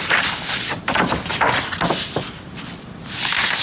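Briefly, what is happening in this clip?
Paper rustling and soft handling noises from the pages of a paperback coloring book being moved and turned, with scattered small clicks in irregular bursts.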